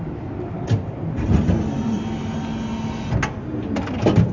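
Ice cream vending machine dispensing after its selection button is pressed: a short beep, then the vending mechanism whirs steadily for about two seconds, followed by a string of clunks and rattles as the item drops toward the delivery door.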